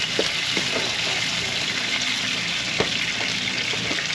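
Steady sizzling hiss with a few light crackles and ticks from the open Big Green Egg ceramic kamado grill, where a whole chicken is smoking over the charcoal.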